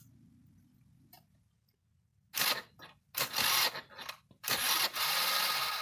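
Honda scooter being kick-started: three kicks, each a sudden clatter as the kick-starter turns the engine over, the last spinning it for about a second and a half. The engine does not catch, which the mechanic puts down to a weak spark.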